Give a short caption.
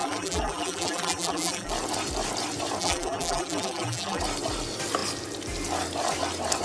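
Runny suji ka halwa mixture of semolina, butter, sugar and water sloshing and simmering in a non-stick pan as it is stirred round with a spoon, with many small pops and clicks.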